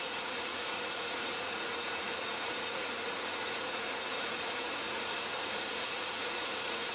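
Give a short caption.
Grinding wheel spinning steadily and grinding the cone-shaped point of a steel rod for a stylus (D-bit) cutter, an even, unchanging grinding noise.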